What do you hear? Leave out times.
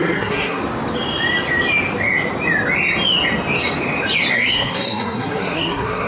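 A flock of black-headed gulls calling.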